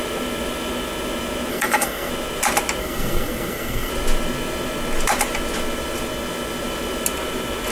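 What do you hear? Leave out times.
Vintage Nan Tan Computing mechanical-switch keyboard.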